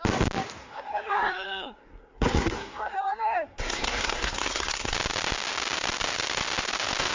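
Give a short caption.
A consumer firework battery (cake) firing: a rapid string of shots and bursts heard in choppy, cut-up segments.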